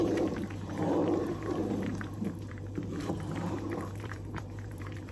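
Wooden spoon stirring and scraping thick, bubbling ube halaya (mashed purple yam cooked with milk and butter) in a nonstick pan, as the mixture thickens near the end of cooking. Two louder wet strokes come in the first second and a half, then softer stirring, over a steady low hum.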